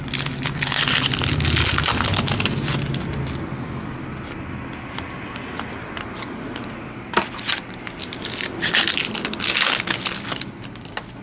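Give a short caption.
Foil trading-card pack wrapper crinkling and tearing as packs are opened, in several bursts, with cards handled between them.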